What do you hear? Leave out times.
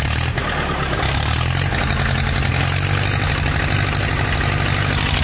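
Ostrówek K-162 backhoe loader's diesel engine running as the machine is driven, its revs rising and falling, with a few brief dips in level.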